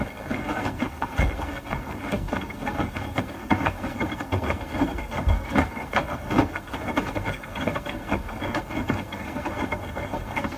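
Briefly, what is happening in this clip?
Hotpoint WMFUG 942 front-loading washing machine tumbling its load: water and suds sloshing and laundry flopping in the drum, with irregular knocks.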